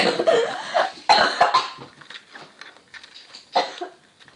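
A child coughing several times in a row, loudest in the first two seconds, with another short cough near the end. Faint small clicks of things being handled come in between.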